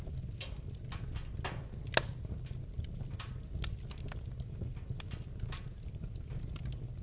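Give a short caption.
Wood fire crackling, with irregular sharp pops, a few of them louder, over a steady low rumble.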